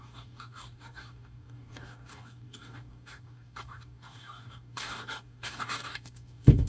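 Tip of a squeeze glue bottle scratching faintly along cardstock as lines of glue are drawn on a paper piece, with soft paper rustles. A single dull thump near the end.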